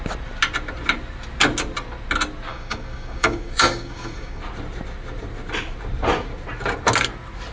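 Irregular small clicks and taps of a hex screwdriver and screws being handled while screws are worked loose, with one sharper click about three and a half seconds in.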